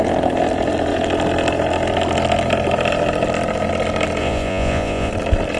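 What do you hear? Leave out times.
Underwater sound picked up by a GoPro in its waterproof housing: muffled water noise with a steady low hum that shifts and drops out now and then.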